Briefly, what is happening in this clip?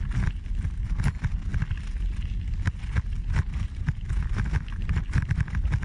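Wind buffeting the microphone of a camera riding along on a bicycle, a loud steady rumble, with the constant crackle of tyres rolling over a gravel trail.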